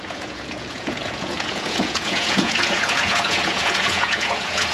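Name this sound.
livewell water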